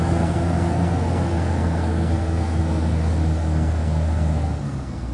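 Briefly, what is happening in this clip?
Crawler bulldozer's diesel engine running steadily under load.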